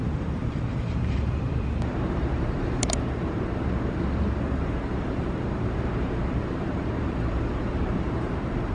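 Steady low rumble with a hiss of background noise, and two faint clicks about one and a half and two and a half seconds in.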